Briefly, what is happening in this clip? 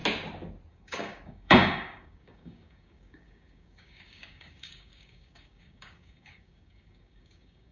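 Rustling of flower stems and foliage as stems are pushed and settled into a flower arrangement.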